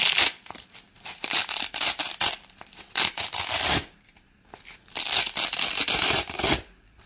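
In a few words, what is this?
velcro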